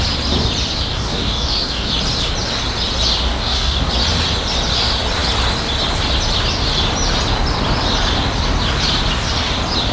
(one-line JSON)
{"title": "São Félix, Bahia, Brazil - Pássaros no café", "date": "2014-03-15 05:21:00", "description": "Praça do terminal rodoviária de São Félix com os primeiros sons do dia. Saí de casa de pijama pra realizar esta atividade.\nGravado com o gravador Tascam D40\npor Ulisses Arthur\nAtividade da disciplina de Sonorização, ministrada pela professora Marina Mapurunga, do curso de cinema e audiovisual da Universidade Federal do Recôncavo da Bahia (UFRB).", "latitude": "-12.61", "longitude": "-38.97", "altitude": "9", "timezone": "America/Bahia"}